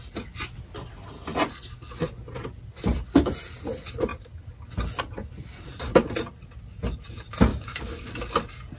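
Clock mechanism being worked loose and slid out of a wooden mantel clock case: faint, irregular clicks, knocks and scrapes, with a few sharper knocks scattered through.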